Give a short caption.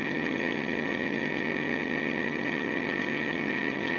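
Electric vacuum pump running steadily, a hum with a high whine, as it pumps the air out of a bell jar.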